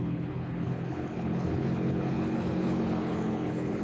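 Motor vehicle engine running at low speed as it drives slowly past close by, a steady low hum that drops away just as the vehicle moves on.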